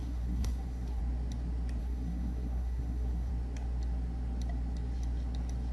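Steady low hum in the recording, with a handful of faint, scattered clicks of a computer mouse as the 3D viewport is navigated.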